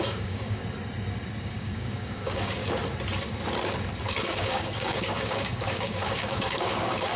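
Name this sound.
cat toy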